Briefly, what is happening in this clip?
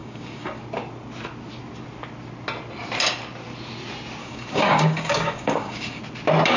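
Metal clinking and clattering of hand tools and sheet-metal parts being handled on an old oil burner's blower housing.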